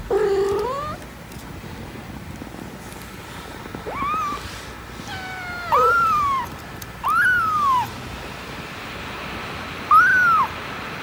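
Kitten mewing: about five short, high-pitched mews a second or two apart, the first one lower and rising.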